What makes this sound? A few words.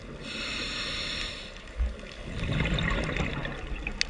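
scuba regulator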